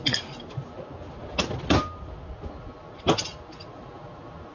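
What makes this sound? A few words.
bumper clips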